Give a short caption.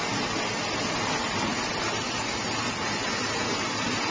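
Toroidal coil winding machine running, its ring and rollers spinning as enamelled copper wire is fed onto the ring.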